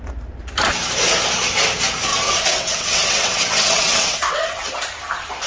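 Water running from a hose into a plastic basin and splashing as hands wash in it, starting abruptly about half a second in.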